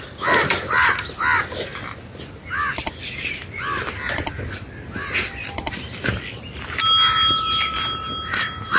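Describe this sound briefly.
Crows cawing over and over, with a few sharp clicks.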